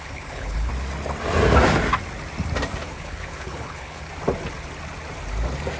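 Jeep Wrangler Rubicon JKU's engine pulling in two surges of throttle as it crawls up over creek rocks and a log, the first and loudest about 1.5 s in and another starting near the end, with a few sharp knocks of tyres and underbody on rock. A steady rush of creek water runs underneath.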